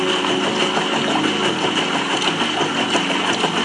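A small motor running steadily with a fast, even chatter. It is heard as part of a film's soundtrack played through a hall's speakers.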